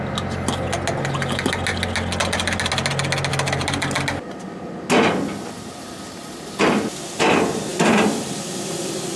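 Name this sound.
grill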